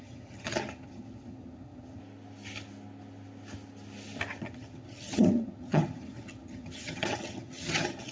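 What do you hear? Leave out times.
Pages of a thick book being flipped by hand: a run of short paper rustles and swishes.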